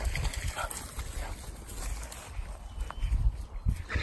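Puppies at play, giving a few brief, faint vocal sounds over a low rumble.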